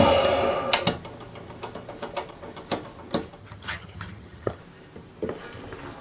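A small bench lathe's motor is switched off and dies away within about a second. It is followed by a string of light, irregular metallic clicks and taps as metal tools are handled on the machine.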